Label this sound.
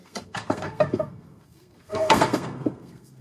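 pots and pans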